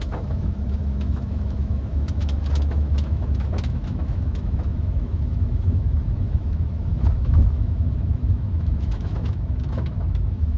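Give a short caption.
Cabin noise of a Hyundai HB20 1.6 automatic driving on a wet road: a steady low rumble of engine and tyres, with a few light clicks and taps scattered through it.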